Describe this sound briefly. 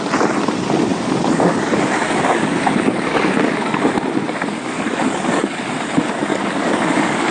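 Steady scraping crunch of travel over a packed, icy snow road while being towed by a running husky, with small crackles and clicks throughout.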